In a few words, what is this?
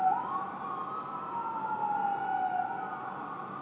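fire truck siren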